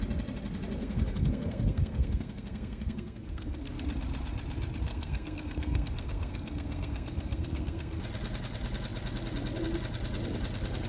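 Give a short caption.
Boat motor idling with a steady, even pulsing. Sea lions growl in the background.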